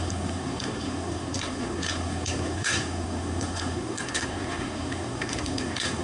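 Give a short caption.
Small clicks and taps of a hand screwdriver and self-tapping screws against an antenna's plastic boom and aluminum elements as the screws are driven in by hand; a few scattered clicks.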